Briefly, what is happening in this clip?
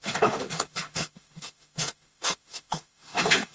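A paintbrush working paint onto a furniture piece.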